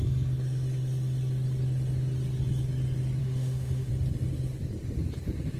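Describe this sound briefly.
Steady low hum of running motor machinery, one pitch with a stack of overtones.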